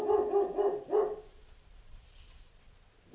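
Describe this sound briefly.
A Doberman pinscher barking.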